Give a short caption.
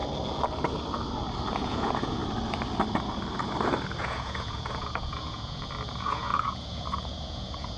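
Skateboard wheels rolling over concrete in a skatepark bowl, a steady rolling noise broken by a dozen or so sharp clacks of the board and trucks. A steady high insect drone runs underneath.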